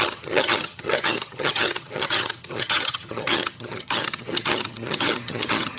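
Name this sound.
food chopper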